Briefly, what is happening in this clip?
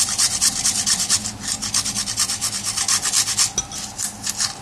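Garlic clove grated on a hand grater.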